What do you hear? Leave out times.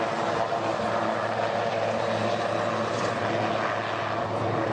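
Large military helicopter flying low.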